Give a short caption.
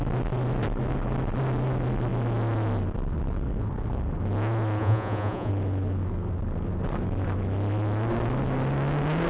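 Toyota Celica GT-Four ST185 rally car's turbocharged 2.0-litre four-cylinder engine, loud from inside the stripped cabin, working through the gears.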